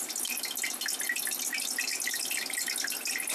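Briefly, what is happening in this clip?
Water dripping and trickling steadily, a dense run of small irregular drips.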